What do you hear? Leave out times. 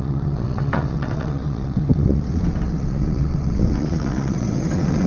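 Pickup truck engine running.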